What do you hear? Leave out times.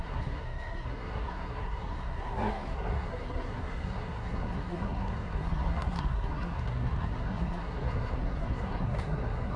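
Running noise inside a JR West 223-1000 series electric train at speed: a steady low rumble of wheels on rail.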